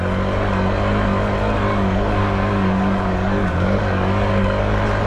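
Hero XPulse dual-sport motorcycle's single-cylinder engine running at steady throttle while riding off-road, with a brief dip in revs about two-thirds of the way through. A steady rushing noise runs underneath.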